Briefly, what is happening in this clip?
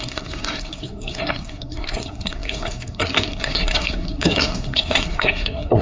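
Wet, sticky squelching and small clicks of a creamy salad with jelly cubes being stirred, with a few sharper knocks.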